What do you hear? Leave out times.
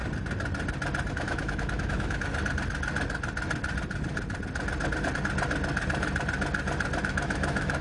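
Engine of an Argo-based replica tank running as the tank drives out on rubber tracks.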